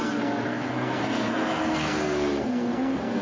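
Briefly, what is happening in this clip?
Engines of several Lightning Sprint cars racing on a dirt oval, their pitch rising and falling over and over as they accelerate down the straights and back off into the turns.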